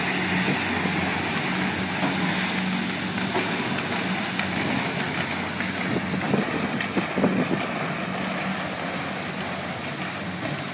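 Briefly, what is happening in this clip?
Isuzu-chassis street sweeper running with its side gutter broom turning: a steady engine hum with a broad hiss over it.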